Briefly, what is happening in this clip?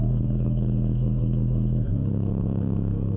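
Car audio subwoofers playing very loud bass during a sound-system demo.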